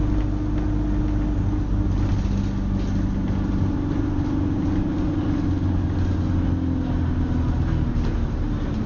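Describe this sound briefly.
Alexander Dennis Enviro200 single-deck bus heard from inside the saloon while on the move: the diesel engine runs under road noise and interior rattles.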